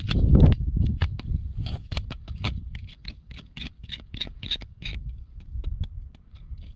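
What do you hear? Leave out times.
Hoof knife paring the sole of an overgrown, neglected horse hoof: rapid runs of short, sharp scraping strokes.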